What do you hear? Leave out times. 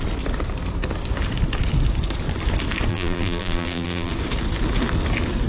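Wind rumbling on the microphone during a downhill ride on a Huffy Good Vibrations klunker bicycle, with scattered clicks and crackles from the tyres and the rattling bike.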